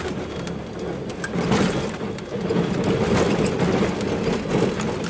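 Plow truck's engine running steadily under load, heard inside the cab, with scattered knocks and rattles as the truck pushes thin snow along a rutted driveway. The work is hard on the truck.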